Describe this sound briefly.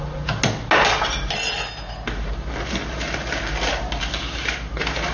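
Wire whisk stirring flour into chocolate cake batter in a bowl, its wires clicking and scraping against the bowl in short repeated strokes.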